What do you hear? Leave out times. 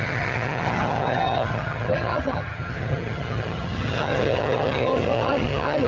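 Footballers' distant shouts and calls across the pitch, with a few sharp thuds of the ball being kicked.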